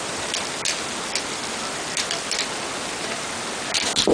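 Plastic and wire coat hangers clicking and clacking against each other as they are moved about: a few light, scattered clicks, then a quick run of louder clacks about three and a half seconds in as a kitten pounces on them.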